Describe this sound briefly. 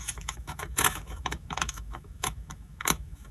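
Sheet of origami paper crinkling and crackling as it is folded and creased by hand: an irregular string of small sharp crackles and clicks, faint overall.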